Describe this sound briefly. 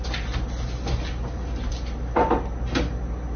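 Kitchen items being handled: a few short knocks and clacks.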